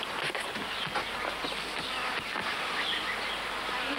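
Feathers being plucked by hand from poultry: irregular short snapping and rustling as tufts are pulled out, over a steady outdoor background with faint bird chirps.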